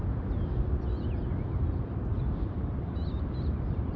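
Steady outdoor background noise with small birds chirping faintly now and then, short high chirps scattered throughout.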